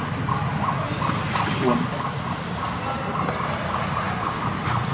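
An insect chirping in a steady rhythm, about two or three short chirps a second, over a thin steady high whine.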